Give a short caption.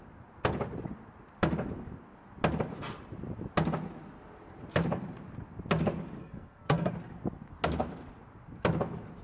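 Heavy blows struck against a hard plastic waste bin in a vandalism test.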